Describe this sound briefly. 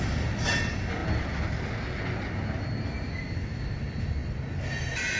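Loaded rock hopper cars of a freight train rolling past: a steady low rumble of steel wheels on rail, with a few brief high wheel squeals.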